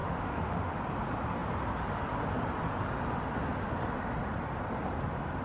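Steady outdoor background noise: an even low rumble and hiss with no distinct events.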